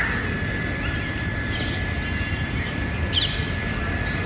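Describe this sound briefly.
Crows cawing a few times.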